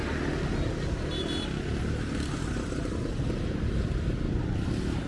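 Busy street traffic noise, with motor vehicle engines running close by in a steady low rumble. A brief high tone sounds about one and a half seconds in.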